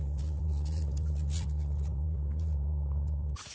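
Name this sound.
hum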